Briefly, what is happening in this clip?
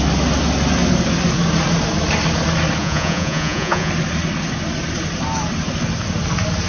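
Steady low rumble under an even hiss.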